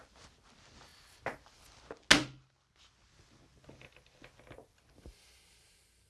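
A series of knocks and thuds in a small room, with one sharp bang about two seconds in, followed by softer taps and rustling.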